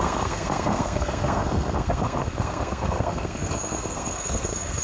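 A motorcycle riding along a street, heard from the rider's seat: a loud, uneven low rumble of engine, road and wind noise on the microphone.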